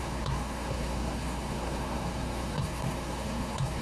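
Four short computer mouse clicks in near silence: one about half a second in, then a quick pair and a last click near the end.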